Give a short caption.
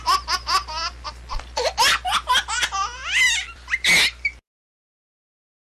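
A person laughing hard in quick repeated bursts over a steady low hum.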